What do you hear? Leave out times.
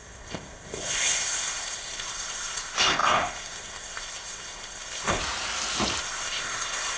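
Lamb and spice masala sizzling in an aluminium pan on a gas hob.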